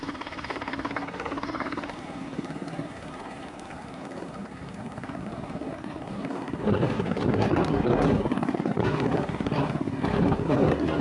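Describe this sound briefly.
MH-60R Sea Hawk helicopter running on a carrier flight deck: twin turboshaft engines and main rotor make a steady loud rumble and whine.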